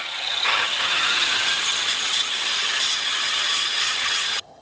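Angle grinder with an abrasive disc grinding the steel head of an old demolition chisel, a loud steady grinding hiss of disc on steel that stops abruptly near the end.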